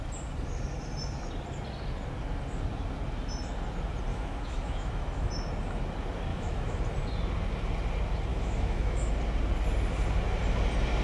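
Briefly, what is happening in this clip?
Diesel train approaching from a distance.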